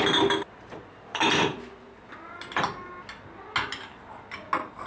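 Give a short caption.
Glass jars and ceramic cups clinking against each other and the wire racks of a dishwasher as it is loaded.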